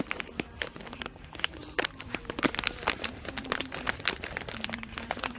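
Rapid, irregular crinkling and crackling of plastic packaging being handled close to the microphone.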